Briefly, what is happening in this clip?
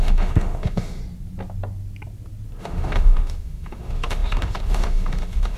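Hard plastic clicks, taps and small knocks from a DX9 Capone (Masterpiece-scale Motormaster) toy figure being gripped and tugged by hand. The clicks are scattered and irregular.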